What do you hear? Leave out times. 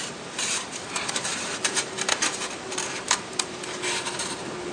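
A sheet of copper tissue foil rustling and crinkling as hands fold and crease it, with many small sharp crackles as folds are pressed.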